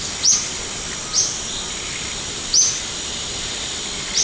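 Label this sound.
insects and bird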